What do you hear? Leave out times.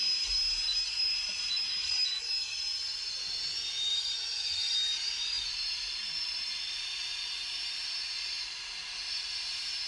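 Handheld plumbing torch burning with a steady hiss while heating copper pipe fittings for soldering.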